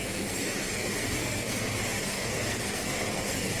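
Air handling unit running: a steady rush of fan and moving-air noise with a low hum.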